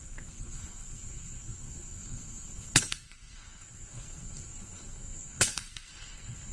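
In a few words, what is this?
air rifle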